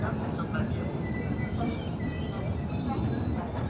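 Indian Railways sleeper-class coaches rolling slowly past on the rails, with a steady rumble and a continuous high-pitched wheel squeal that drops slightly in pitch about three seconds in.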